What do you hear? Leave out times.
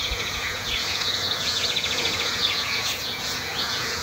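Bees buzzing as they forage on kiwi blossoms.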